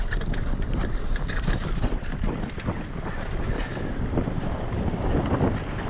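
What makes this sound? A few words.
mountain bike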